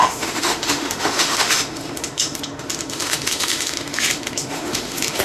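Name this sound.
candy wrapper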